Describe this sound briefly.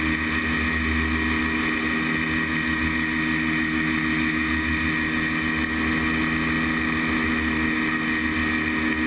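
Paramotor engine and propeller running steadily in flight.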